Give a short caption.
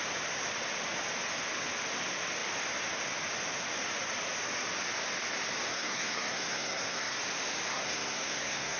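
Tirathgarh Falls on the Kanger River: white water pouring over stepped rock ledges and churning in the pool below, a steady, hissing rush that does not change.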